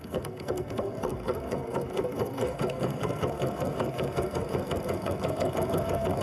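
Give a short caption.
Computerized sewing machine stitching a seam through quilting cotton: it picks up speed to a fast, steady run with a faintly rising whine.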